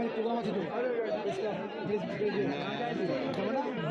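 Indistinct background chatter of several people talking at once, fairly faint, with no one voice standing out.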